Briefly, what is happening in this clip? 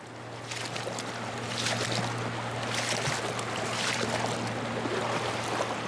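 Water splashing as a caught smallmouth bass is held in the shallow river and let go, with a few separate splashes.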